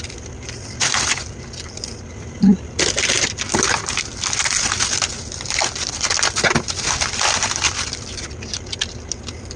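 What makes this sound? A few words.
graham crackers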